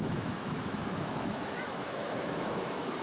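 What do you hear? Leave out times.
Low rushing rumble of an Airbus A330-200 airliner's engines on final approach with gear down, the plane still some way off, mixed with wind buffeting the microphone.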